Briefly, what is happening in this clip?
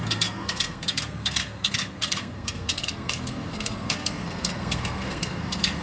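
Loose steel motorcycle spokes clinking and ticking against each other and against the hub and rim as they are laced in, a rapid run of short metallic clicks over a low hum.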